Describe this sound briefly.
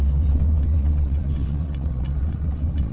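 Steady low rumble of a Chevrolet pickup truck driving, engine and road noise heard inside the cab.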